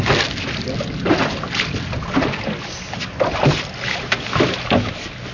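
Water slapping against the hull of a bass boat: irregular knocks and splashes about every half second to a second, over a steady low rumble.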